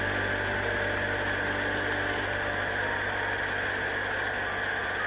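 Ultralight aircraft engine droning steadily in flight, heard from on board with a steady hiss of air, slowly getting quieter.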